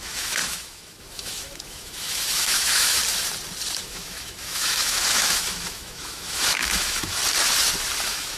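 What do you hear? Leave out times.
Dead tree branches rustling and scraping through leaves and grass as they are dragged and handled, in repeated swells, with several sharp cracks of wood.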